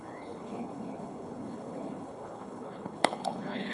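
A single sharp crack of a cricket bat hitting the ball about three seconds in, followed by a fainter click, over a low murmur of voices.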